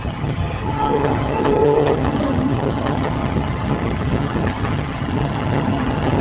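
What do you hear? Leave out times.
Mack LR Labrie Automizer automated side-loader garbage truck at work: the engine runs and revs while the hydraulic arm handles the carts, with air brake hisses as the truck stops and pulls up to the next cart.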